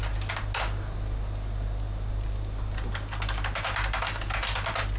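Typing on a computer keyboard in short runs: a few keystrokes in the first second, then a quicker cluster about three to five seconds in, over a steady low hum.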